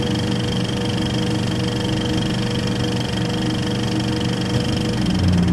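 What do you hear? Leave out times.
A steady mechanical whirr with a fast, fine rattle and a few held tones.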